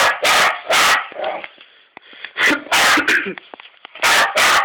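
Dog barking loudly, a run of about eight sharp barks in clusters of two or three with short pauses between.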